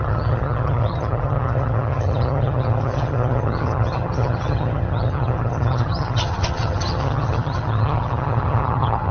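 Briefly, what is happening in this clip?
Outdoor ambience: faint, scattered bird chirps over a steady low rumble.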